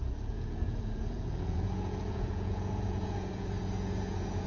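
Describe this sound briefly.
Crawler bulldozer's diesel engine working through brush.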